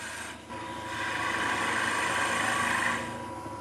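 Skew chisel cutting a small lime spindle on a wood lathe: a hissing shaving sound that gets louder from about a second in until just past three seconds, over the lathe's steady running with a thin steady tone.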